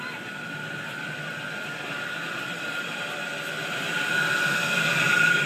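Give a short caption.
Steady mechanical whine and hum of running machinery, with voices in the background.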